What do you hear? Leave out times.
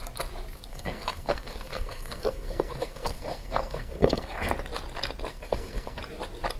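Close-miked biting and chewing of a crisp pan-fried chive pancake.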